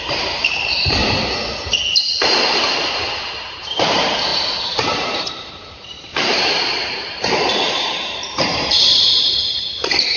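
Badminton rally: rackets striking the shuttlecock about once a second, each hit echoing in a large hall, with short high squeaks of shoes on the court floor between hits.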